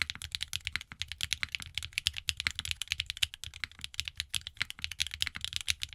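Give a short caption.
Fast, continuous typing on a mechanical keyboard fitted with SWK F3 switches, in an aluminium-plate Geon Frog Mini with no foam and ABS doubleshot keycaps: a dense run of key strokes broken by a few short pauses.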